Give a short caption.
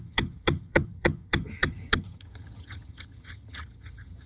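A knife blade cutting and scraping into the bark of a fallen tree trunk. Scattered cuts and a few dull low thumps come first.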